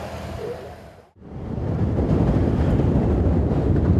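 Low hiss, then a brief dropout to silence about a second in, after which a louder, steady rush of wind noise and low rumble follows, as from a microphone on a vehicle travelling with a pack of road cyclists.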